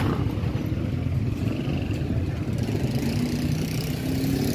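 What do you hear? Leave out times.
Busy street traffic, motorcycle and car engines running and passing steadily.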